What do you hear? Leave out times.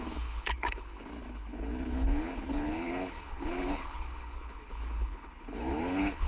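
Dirt bike ridden along a forest singletrack, its engine revving up and falling back again and again as the rider works the throttle, over a steady low rumble.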